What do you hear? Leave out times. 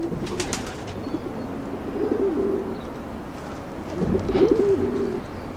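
Pigeons cooing faintly and repeatedly.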